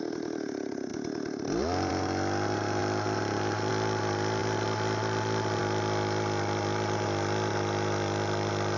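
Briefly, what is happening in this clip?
Stihl 038 Magnum two-stroke chainsaw idling.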